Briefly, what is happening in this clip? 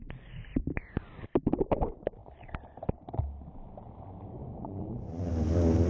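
Racing jet ski.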